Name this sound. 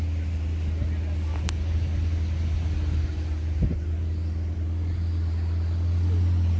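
car engine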